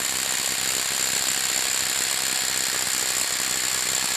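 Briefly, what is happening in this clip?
Cobalt XTR impact driver converted to a half-inch-anvil impact wrench, hammering continuously in reverse against a torque-test rig.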